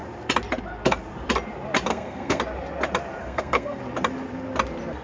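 Repeated sharp strikes, about three a second and sometimes in quick pairs, with faint voices in the background.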